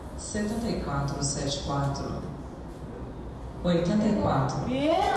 Speech > Solo speech
Woman calling out numbers at a bingo game in portuguese.
woman-voice, bingo, numbers